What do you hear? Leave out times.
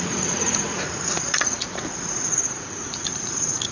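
Cooked freshwater snails being sucked out of their shells.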